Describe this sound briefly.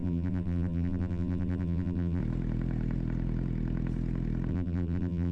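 2008 Yamaha R1's inline-four engine running at a steady engine speed, recorded close up on the bike.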